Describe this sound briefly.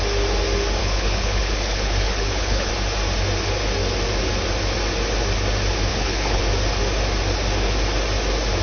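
Haas Multigrind CB CNC tool grinding machine running.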